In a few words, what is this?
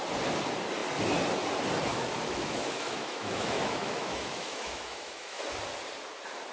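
water splashing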